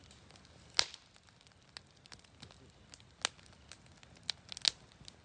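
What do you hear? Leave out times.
Wood campfire crackling.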